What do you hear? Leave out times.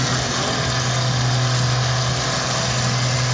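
Tractor diesel engines running at idle, a steady low drone, with a voice over a loudspeaker faintly behind it.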